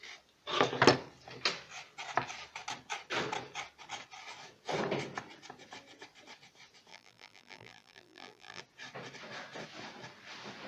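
Irregular rubbing and scraping strokes against the pump housing as the groove where its rubber O-ring seats is cleaned by hand, with the loudest strokes about half a second in and again about halfway through.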